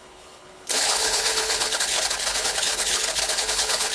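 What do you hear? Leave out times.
Ford 100E four-cylinder sidevalve engine, freshly freed from seizure after decades standing, being cranked on its starter motor without catching.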